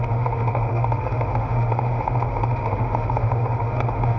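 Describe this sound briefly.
Steady road and wind noise from a moving bicycle, picked up by a camera mounted on its handlebars while riding over wet pavement: a constant low rumble with a hiss over it.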